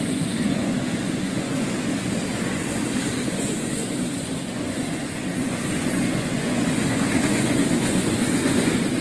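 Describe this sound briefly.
Double-stack container cars of a Union Pacific freight train rolling past: a steady rumble of steel wheels on the rails that swells and eases slightly as the cars go by.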